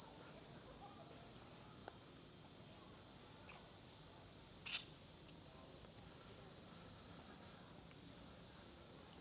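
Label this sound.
insects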